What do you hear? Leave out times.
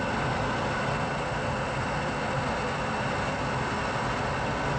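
Jet airliner engines running steadily close by: a constant loud rush with a thin high whine held on one pitch.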